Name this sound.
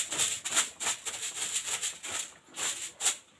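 scrubbing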